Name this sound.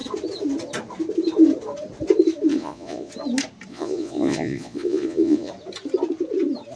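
pigeon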